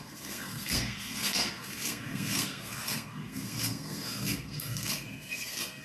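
A comb drawn through thick natural hair: a run of short rustling strokes, about one or two a second.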